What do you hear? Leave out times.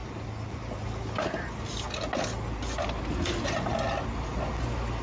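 Steady low rumble of road traffic.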